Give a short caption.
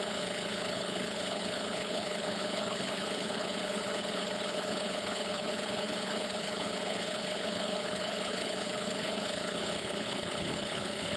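Quadrixette 30 quadcopter's four electric motors and propellers whining steadily at close range, heard from the camera mounted on the craft. The pitch drifts slightly with throttle.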